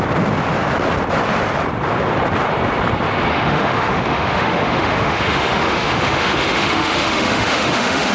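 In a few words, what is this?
jet airliner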